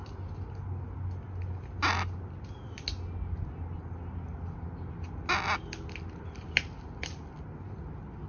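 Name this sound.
macaw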